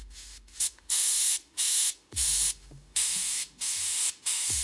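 Airbrush spraying in a series of short hissing bursts, each about half a second long and cut off sharply as the trigger is released, with brief gaps between them.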